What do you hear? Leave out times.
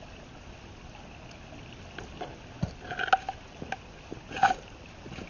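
Mora knife blade clinking and scraping against a thin metal mess-kit pot as diced crocodile, bacon and onion are stirred.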